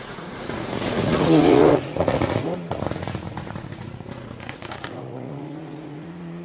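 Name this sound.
rally car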